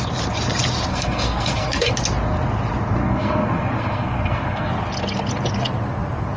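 0W-20 motor oil pouring from a plastic quart bottle into a plastic funnel in the engine's oil filler neck, with a single sharp knock about two seconds in and a few small ticks near the end.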